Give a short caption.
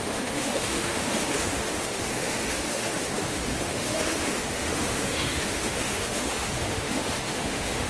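Shallow rocky river rushing over stones: a steady wash of running water.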